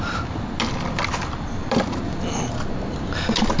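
Ice cubes dropped into a styrofoam cooler onto ice and plastic water bottles: a few scattered sharp clinks and knocks.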